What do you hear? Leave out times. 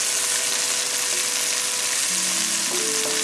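Chicken pieces with garlic and chili sizzling steadily in oil in a nonstick wok, stirred and turned with a wooden spatula.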